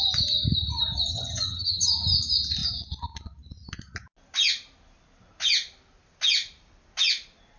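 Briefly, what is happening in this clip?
Birds chirping: a dense run of rapid high chirps over a low rumble, which cuts off abruptly.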